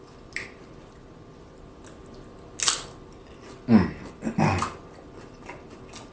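A man chewing a mouthful of crunchy nacho chips, with small mouth clicks throughout. About two and a half seconds in he gives a sharp puff of breath, then two short falling "ooh" sounds through pursed lips as the heat of a hot jalapeño hits.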